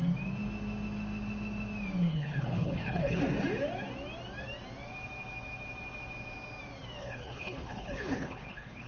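Stepper motors of a belt-driven CNC gantry moving the thread nozzle: a whine that rises in pitch as each move speeds up, holds steady, then falls as it slows, about three moves in a row.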